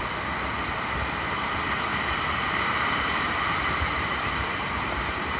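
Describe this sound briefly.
Ocean surf washing up the beach.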